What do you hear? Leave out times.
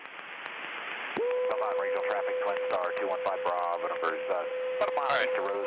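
Aviation radio traffic heard through the aircraft's audio feed, thin-sounding and clipped at the top.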